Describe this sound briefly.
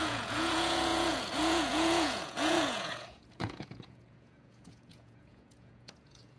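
Black+Decker electric knife running as it cuts through buffalo fish fillets, its motor pitch dipping and recovering over and over under the load.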